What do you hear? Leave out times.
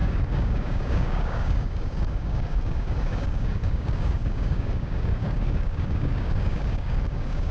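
Steady wind buffeting on the microphone mixed with the noise of a moving vehicle on the road, a continuous low rumble with no pauses.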